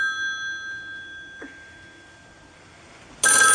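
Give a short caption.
Old rotary telephone's bell ringing.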